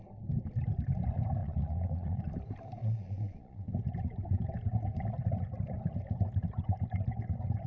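Muffled underwater noise picked up by a dive camera: a steady low rumble with faint crackling and ticking over it, and a short hiss about three seconds in.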